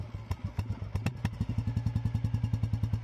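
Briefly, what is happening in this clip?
Exhaust of a 1974 Royal Enfield Bullet 350 (B1) single-cylinder four-stroke engine, heard at the silencer.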